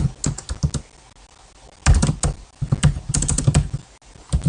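Typing on a computer keyboard: quick runs of keystrokes in short bursts, with a pause of about a second after the first run.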